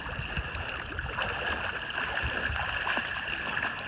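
Retriever swimming through shallow marsh water, its paddling making a steady sloshing and gurgling of water.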